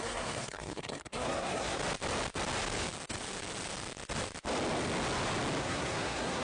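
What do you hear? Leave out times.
Wind blasting over a phone microphone on a motorcycle running at around 170 km/h, overloading it into a harsh, distorted rush with brief dropouts. The engine is buried under the wind.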